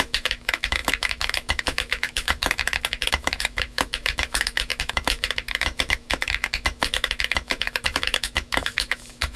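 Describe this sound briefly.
Continuous fast typing on a Drop ALT High Profile mechanical keyboard fitted with Akko Lavender switches and SA-profile Oblotzky keycaps.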